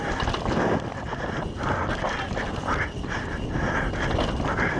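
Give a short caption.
Downhill mountain bike rattling and clattering as it descends a rough, loose dirt track: tyres crunching and skidding on dirt, with frequent sharp knocks and rattles from the chain and frame over bumps and holes.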